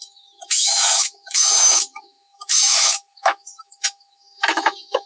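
Cordless drill with a self-centering bit run in three short bursts, marking the screw holes for a hairpin leg's mounting plate. A few light clicks and knocks follow as the metal leg is handled.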